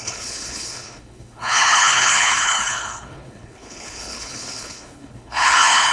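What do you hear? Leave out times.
A woman breathing deeply.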